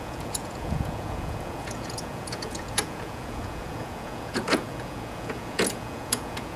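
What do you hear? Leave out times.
Scattered light metallic clicks and clinks of a ring of small combination wrenches and the mower's control-cable fittings being handled.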